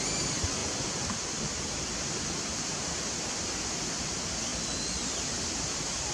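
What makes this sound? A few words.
ambient noise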